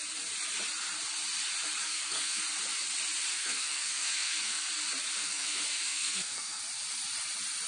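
Carrots, beans and green peas sizzling in hot oil and masala in a cooking pan: a steady hiss.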